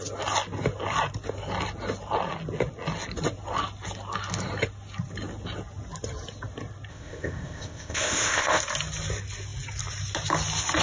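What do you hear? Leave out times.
Chunks of dry boiled cornstarch brick being crushed and crumbled in gloved hands.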